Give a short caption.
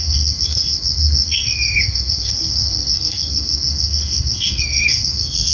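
Steady, high-pitched trilling of insects.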